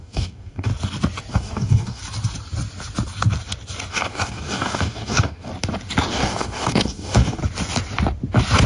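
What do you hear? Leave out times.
Paper wrapping crinkling and rustling as it is unfolded from an Apple Magic Mouse, in many small crackles.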